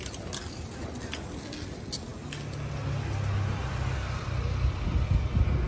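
Town-centre street ambience with faint voices and a few light clicks, then a low engine rumble of a vehicle, starting about halfway and growing louder toward the end.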